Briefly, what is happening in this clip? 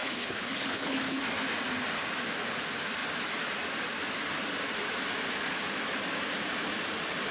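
Intercity passenger train behind an EP09 electric locomotive running through a station. The coaches rumble and hiss steadily as they roll past.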